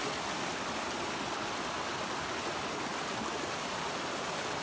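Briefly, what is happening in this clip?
River white water rushing and splashing over rocks in rapids.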